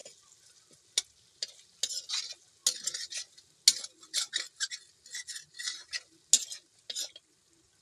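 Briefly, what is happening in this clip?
A metal spoon stirring pork frying in a black iron wok.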